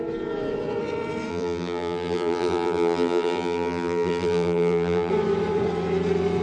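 A pack of superbike engines running at racing speed, several steady engine notes overlapping, with one note rising sharply about two and a half seconds in.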